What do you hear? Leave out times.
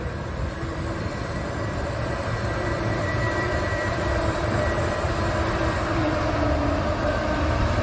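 Czech Railways class 162 electric locomotive hauling a passenger train into the station: a low rumble that grows louder as the train draws past, with steady whining tones over it as it slows for the platform.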